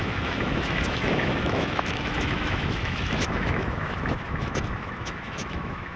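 Wind buffeting the microphone on a moving motorcycle in heavy rain, a dense low rumble mixed with the hiss of rain and tyres on the wet road, with a few sharp ticks. It eases slightly near the end.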